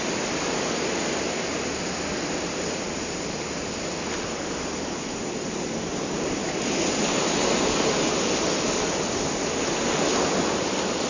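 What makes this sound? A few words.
ocean waves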